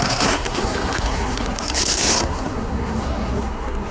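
Nylon straps and fabric of a motorcycle tank bag being pulled and worked by hand while trying to release the locked-on bag, with rustling near the start and a louder rasp about two seconds in.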